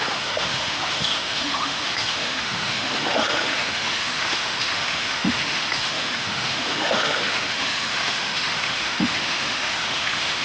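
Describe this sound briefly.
Water trickling and lapping against a wooden canoe gliding along a river.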